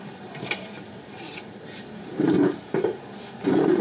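Handling noise: hands and a smartphone rubbing and knocking on a wooden desktop, with a light click about a second in and two louder scrapes, about two and a half and four seconds in.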